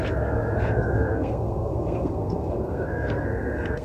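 An owl calling with a long, even, high trill that breaks off about one and a half seconds in and starts again about three seconds in, over faint evening outdoor hiss.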